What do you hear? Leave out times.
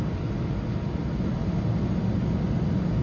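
Airbus A319's CFM56 turbofan engines heard from the cabin over the wing. They run at a low steady rumble.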